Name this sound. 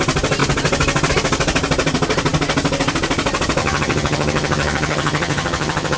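train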